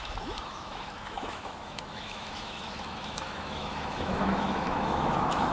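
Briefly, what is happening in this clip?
A hooked fish splashing and thrashing at the water's surface as it is reeled in on a spinning rod.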